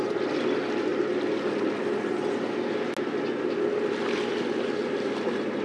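Steady wash of wind and sea noise at the shoreline, with a momentary break a little under three seconds in.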